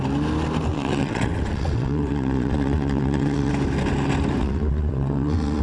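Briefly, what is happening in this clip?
Ski-Doo snowmobile engine running under way.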